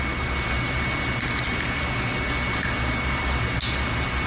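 Someone eating salad with a fork from a plate: a few short, sharp clicks and crunches, the loudest near the end, over a faint steady hum.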